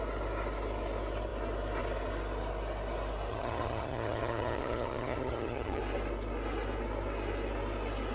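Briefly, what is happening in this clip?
Handheld gas blowtorch burning steadily, a continuous rushing hiss of flame as it singes loose fibres off oak deadwood.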